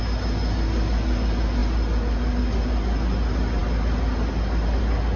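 Diesel-electric locomotive's EMD two-stroke V12 engine working under load as it pulls away close by, a loud, steady low rumble. Near the end it eases slightly as the locomotive moves off and the passenger carriages roll past.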